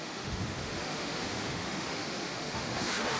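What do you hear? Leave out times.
Hurricane wind and heavy rain heard from inside a house whose roof is torn open, a steady rushing noise.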